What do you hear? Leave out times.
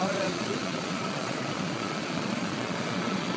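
Steady, unbroken noise of aircraft and ground-service engines running on an airport apron, with a faint steady high tone through it.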